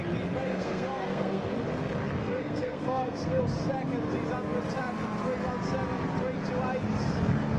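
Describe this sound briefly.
Several banger racing cars' engines running as they race and jostle round a shale track, with a public-address commentator's voice carrying over them.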